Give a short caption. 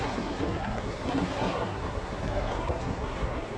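Small harbour waves washing over and splashing against sandstone rock ledges, with wind rumbling on the microphone.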